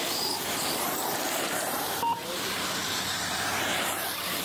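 1:8 electric RC racing cars running on a dirt track, heard as a steady noisy rush, with one short beep from the lap-timing system about two seconds in.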